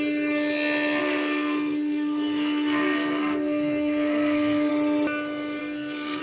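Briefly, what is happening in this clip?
CNC router spindle running with a steady high whine while its bit carves a block of wood, the hiss of the cut swelling and fading as the tool moves.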